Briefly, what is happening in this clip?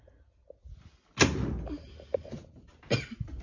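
A few loud thunks.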